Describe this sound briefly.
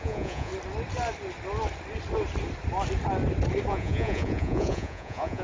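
Wind buffeting the microphone outdoors: a continuous, gusting low rumble, with faint voices and small pitched sounds in the background.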